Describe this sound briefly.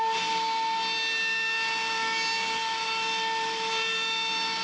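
CNC router spindle running with a steady high whine while its bit cuts a scroll pattern into a wooden board, over a rushing hiss of cutting.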